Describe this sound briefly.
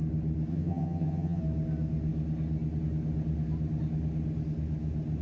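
Turboprop airliner engine and propeller heard from inside the cabin: a loud, steady drone made of several low hums with a fast pulsing beat.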